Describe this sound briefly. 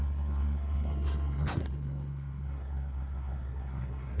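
4-inch 'Dog Stop Barking' aerial firework shell.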